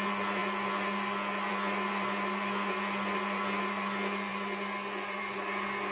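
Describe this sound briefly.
KitchenAid Heavy Duty K5SS stand mixer motor running with its wire whip turning in an empty stainless bowl. Its steady whine steps down in pitch several times as the speed lever is lowered.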